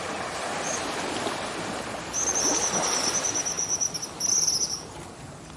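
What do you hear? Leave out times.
Small waves washing gently on a sandy beach.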